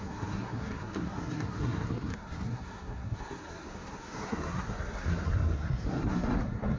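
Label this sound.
electric dirt bike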